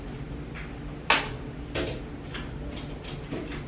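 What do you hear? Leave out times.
Kitchenware being handled.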